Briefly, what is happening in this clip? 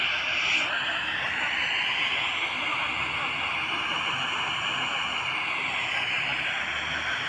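Tecsun PL-310ET portable radio's speaker playing a weak, distant FM station on 91.5 MHz: steady static hiss with faint broadcast speech buried under the noise. This is a signal at the edge of reception, carried about 300 km by tropospheric ducting.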